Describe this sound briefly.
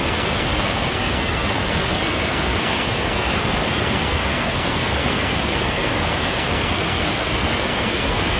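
Steady rush of water falling over a dam's spillway, an even, unbroken noise.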